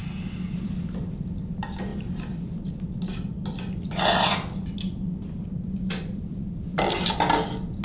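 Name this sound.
cutlery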